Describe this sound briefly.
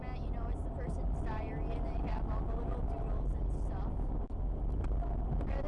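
Loud, steady low rumble of road and engine noise inside a moving car's cabin, with a voice talking over it through most of the stretch.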